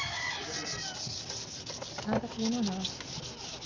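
Hand wet-sanding of a painted plastic motorcycle fairing with 1000-grit sandpaper: a steady rasping rub of wet abrasive paper over the paint, the fine-grit pass that smooths out scratches before primer. A chicken calls briefly in the background near the start.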